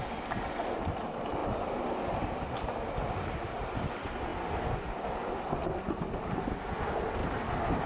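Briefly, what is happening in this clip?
Wind rushing over the camera microphone together with the mountain bike's tyres and frame rattling over rough concrete as it rolls downhill.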